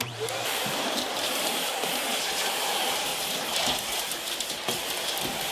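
Canister vacuum cleaner switched on about a third of half a second in. It starts suddenly with a brief low hum, then its motor runs steadily.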